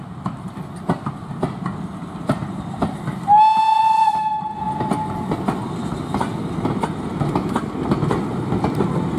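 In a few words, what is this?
steam train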